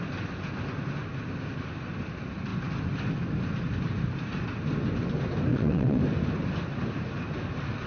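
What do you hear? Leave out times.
Thunder rumbling over steady rain.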